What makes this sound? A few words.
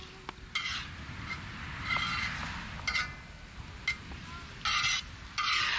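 stirring pot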